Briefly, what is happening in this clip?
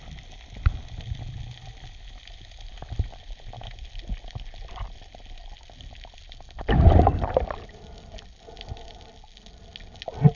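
Underwater sound through a diver's camera housing: a steady hiss with faint crackling.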